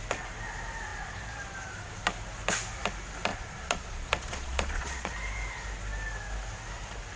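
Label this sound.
wood knocking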